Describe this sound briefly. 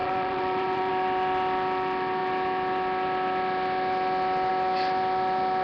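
Vacuum extraction truck running its blower, a loud, steady drone of several constant tones, as it draws through hoses laid across the street to holes in the grates.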